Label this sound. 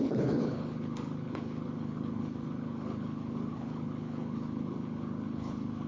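multi-tool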